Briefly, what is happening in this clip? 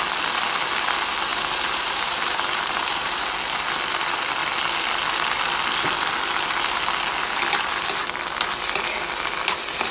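Yard-long beans and garlic frying in a nonstick pan.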